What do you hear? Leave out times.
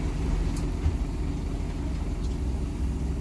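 Scania NewOmnicity city bus heard from inside the passenger cabin: the engine hums steadily at idle while stopped.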